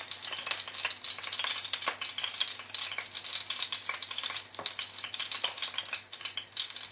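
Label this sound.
frying food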